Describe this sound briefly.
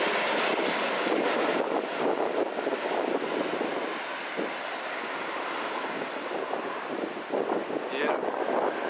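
Emirates Boeing 777 on short final passing low overhead with its landing gear down.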